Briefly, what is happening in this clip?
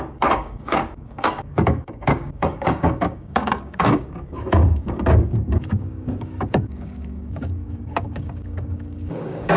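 Clear plastic fridge storage bins and their lids clacking and tapping as they are set on the fridge shelves and slid into place.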